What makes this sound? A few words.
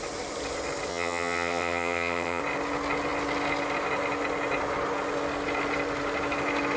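water pump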